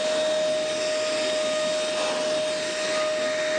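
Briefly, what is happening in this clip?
Housen handheld bedding vacuum cleaner switched on.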